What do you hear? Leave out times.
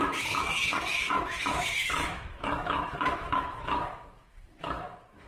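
Piglet squealing over and over while held and restrained for an iron injection. The squealing is nearly continuous.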